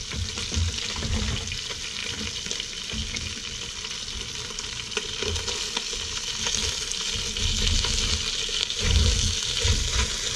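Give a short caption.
Breaded trout pieces sizzling in hot oil in a deep pot, with knocks and scrapes of a slotted spatula against the pot as the pieces are turned and lifted out.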